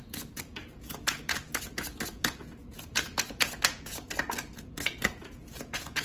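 Tarot deck being shuffled by hand: a rapid, irregular run of crisp card clicks and flicks.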